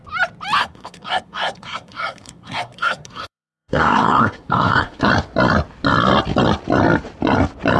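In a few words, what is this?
wild boar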